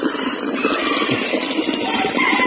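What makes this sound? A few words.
animal calls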